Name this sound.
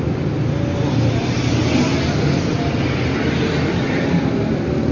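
motor vehicle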